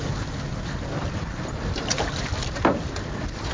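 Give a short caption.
Yamaha outboard motor running steadily as a small open boat moves over the sea, with wind buffeting the microphone and scattered sharp knocks and splashes.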